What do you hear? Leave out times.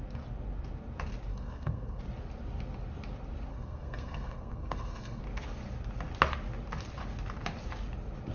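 Thick batter being stirred in a plastic mixing bowl: faint, irregular clicks and taps, with a few sharper knocks.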